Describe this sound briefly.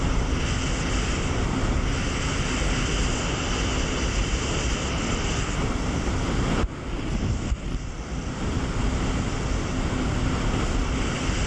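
Jet ski running at speed across open water: a loud, steady engine hum mixed with rushing water and spray.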